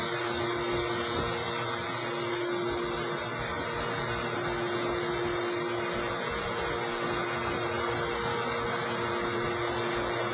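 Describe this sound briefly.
Steady mechanical hum and hiss of plant machinery, with a few steady tones that fade in and out.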